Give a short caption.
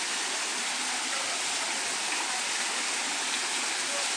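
Steady rush and splash of water pouring from inlet pipes into concrete trout-farm raceways.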